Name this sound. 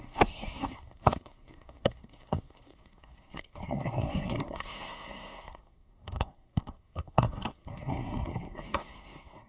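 exhaled bubbles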